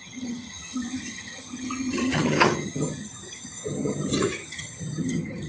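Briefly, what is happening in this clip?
JCB tracked excavator digging, its engine running under uneven rumbling, with a few sharp knocks.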